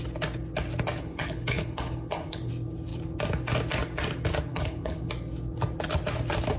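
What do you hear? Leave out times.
A deck of tarot cards being shuffled by hand.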